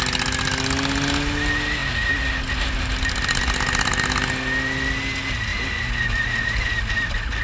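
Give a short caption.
Kawasaki Z800's inline-four engine running as the bike is ridden along, under heavy wind rumble on the microphone.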